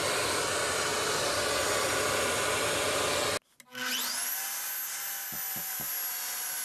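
A steady rushing noise breaks off abruptly. A mitre saw's motor then spins up with a quickly rising whine and runs steadily while the blade is lowered through a strip of oak for a 45-degree mitre cut, with a few low knocks partway through.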